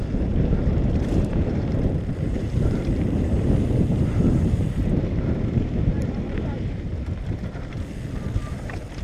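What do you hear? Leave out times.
Wind buffeting a helmet-mounted camera microphone and tyres rumbling over a dirt trail on a mountain bike descent.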